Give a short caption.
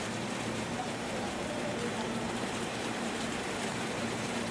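Steady rush of heavy rain mixed with the running noise of a JR West electric commuter train passing along the platform, with a low steady hum underneath.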